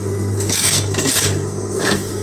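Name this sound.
sewing machine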